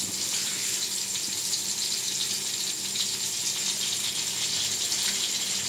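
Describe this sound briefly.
Butter melting and sizzling in a hot aluminium wok, a steady even hiss.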